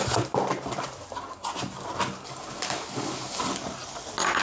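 A cardboard box being worked open by hand: a series of short scrapes, taps and rustles from the flaps and packing tape, then a loud burst of bubble-wrap crinkling near the end as the wrapped contents are pulled out.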